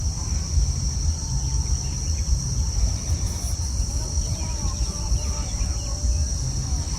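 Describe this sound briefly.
Insects chirring in one steady, high-pitched drone that never breaks, over a low background rumble.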